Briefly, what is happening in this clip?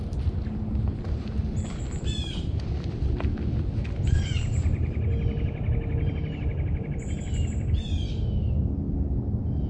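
Wild birds calling.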